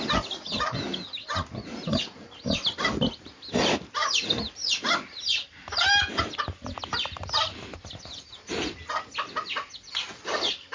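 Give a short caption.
Chickens clucking in short, repeated calls.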